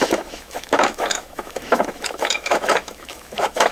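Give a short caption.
Plastic pieces of a Trixie Move2Win level-3 dog puzzle board clicking and rattling irregularly as a Samoyed noses and licks at its sliders and cones to get treats, with a few brief lulls.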